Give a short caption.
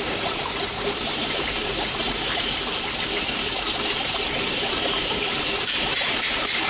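Steady trickling of water in an aquarium.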